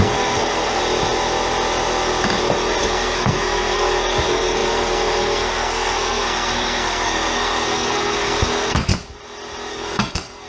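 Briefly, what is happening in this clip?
Air compressor running steadily.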